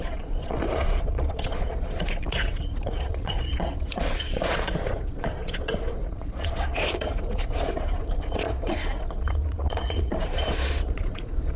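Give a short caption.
Eating sounds: many sharp clicks and scrapes of chopsticks against ceramic plates and bowls, with slurping and chewing of noodles and boiled eggs mixed in.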